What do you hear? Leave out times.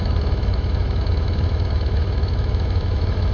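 Motorcycle engine running at a steady, gently wavering pitch.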